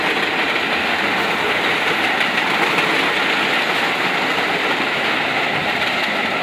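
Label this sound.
subway train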